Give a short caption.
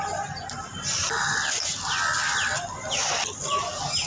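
Dry charcoal and dirt crumbs falling onto a powdery pile in several bursts of grainy noise.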